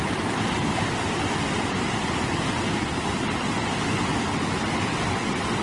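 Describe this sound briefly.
Waterfall rushing: a loud, steady wash of falling water.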